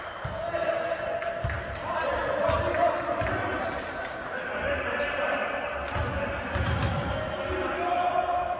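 A basketball being bounced repeatedly on an indoor court during a game, heard as a run of short strikes in a large hall.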